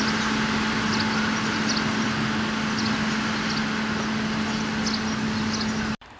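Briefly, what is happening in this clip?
Passenger train of coaches pulling out of a station: a loud steady rolling rumble.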